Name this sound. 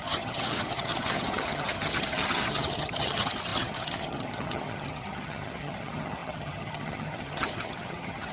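plastic bag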